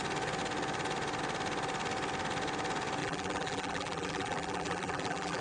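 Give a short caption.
Steady, unchanging mechanical whir with hiss and a constant high-pitched hum; no train sounds are heard.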